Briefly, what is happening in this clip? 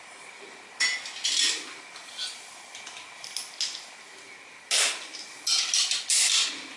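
Scattered clicks, taps and rattles of small objects being handled in a bathroom cabinet while a replacement razor blade cartridge is looked for.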